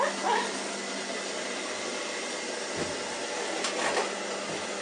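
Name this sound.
robot vacuum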